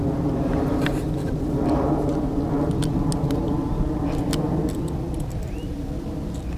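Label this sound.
engine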